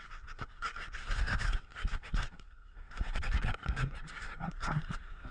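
A man panting hard, his breath rushing in and out, with scraping and knocking as his hand and shirt rub against the action camera.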